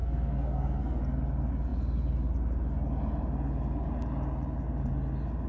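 Steady low mechanical rumble with a constant low hum, like a running engine, which cuts off suddenly near the end.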